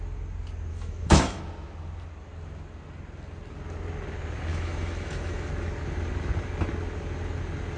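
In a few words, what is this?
car engine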